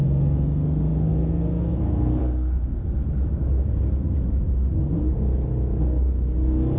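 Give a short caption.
Tuned Mercedes-AMG 5.8-litre twin-turbo V8 heard from inside the cabin under repeated acceleration. Its note climbs in pitch in several pulls, each one breaking off abruptly, over a constant low road rumble.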